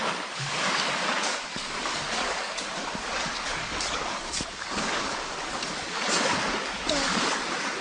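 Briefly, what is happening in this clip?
Small wind-driven waves washing onto a sandy lake shore, rising and falling over and over, with wind blowing.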